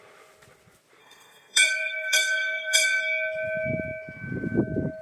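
A hanging brass temple bell struck three times in quick succession, about half a second apart, each strike ringing on in the same clear tones. Some low knocks of handling follow while the ringing fades.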